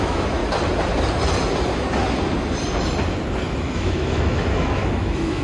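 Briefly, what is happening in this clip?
New York City subway train on the IRT Lexington Avenue Line moving along the platform, a steady loud noise of steel wheels running on the rails.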